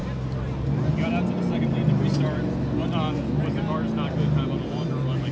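A low, steady engine hum whose pitch shifts every second or so, under indistinct background voices.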